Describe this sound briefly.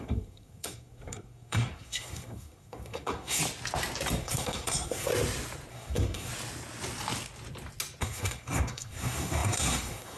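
Irregular metallic clicks, clunks and rattles of hand tools, a ratchet with a socket extension, working on a car's rear brake caliper, with a few louder knocks among them.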